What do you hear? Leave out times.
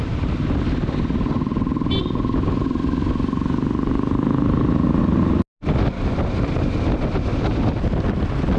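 Motorcycle riding at speed, heard over a loud rushing noise.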